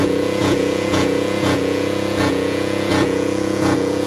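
Car engine held flat out on the rev limiter by a brick on the gas pedal, running at a steady high pitch with a brief stutter about every 0.7 seconds as the limiter cuts in. The engine is running with its coolant drained.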